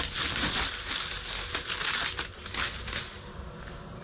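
Irregular crinkling and clicking handling noise, as of paper or plastic being rustled, dying down about three seconds in to a quieter, duller background.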